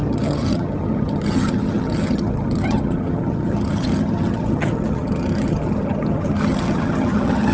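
Fishing boat's engine running steadily, a constant low hum, with a few faint clicks over it.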